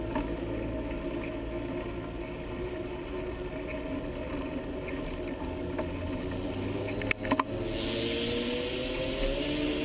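Wind and road rumble on a helmet-mounted GoPro while cycling. About seven and a half seconds in there are a few sharp clicks. In the last couple of seconds a hiss joins in with a faint rising engine note, like a motor vehicle passing.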